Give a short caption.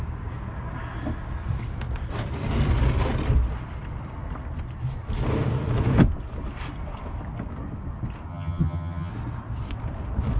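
Knocks, taps and scrapes as interlocking plastic deck mat tiles are pressed into place and a portable plastic fuel tank is shifted onto them, over a steady low rumble.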